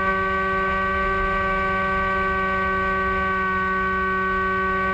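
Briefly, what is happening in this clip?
Dynam Hawk Sky's electric motor and propeller whining steadily in flight, picked up by the onboard camera, with a low rush of wind underneath.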